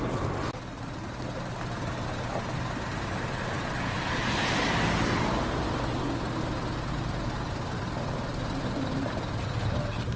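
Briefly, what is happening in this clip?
Scania K400 coach's diesel engine running as the bus pulls away and drives past.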